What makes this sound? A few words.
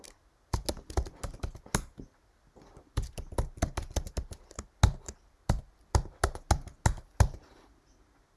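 keyboard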